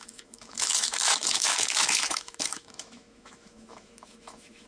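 Foil wrapper of a hockey card pack being torn open, crinkling for about two seconds, then a few faint ticks.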